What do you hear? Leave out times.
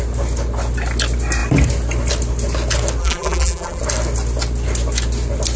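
Close-up mouth sounds of a person chewing and biting into bulgogi pizza, with many small wet clicks and crackles over a steady low hum.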